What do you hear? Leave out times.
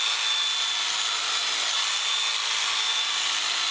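Electric sheep shears running steadily with a high, constant whine as they cut through a sheep's fleece.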